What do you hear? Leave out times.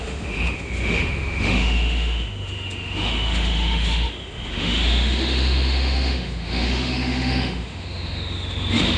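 Diesel engine of a loaded cargo boat being throttled up and down in repeated surges while the boat turns around against the current, with a high whine that falls and rises with the engine speed.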